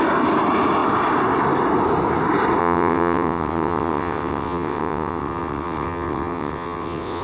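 Jet engines of a departing Boeing 737, CFM56-7B turbofans at climb power, making a steady engine noise that fades a little from about halfway as the airliner climbs away.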